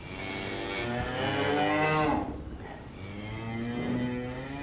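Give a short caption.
A cow mooing in four long calls, the first two the loudest: a mother calling anxiously while her newborn calf is ear-tagged beside her. A sharp click comes just before the first call.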